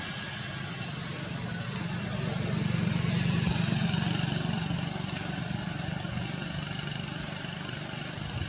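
A motor vehicle's engine running steadily, growing louder about two and a half seconds in and easing off again.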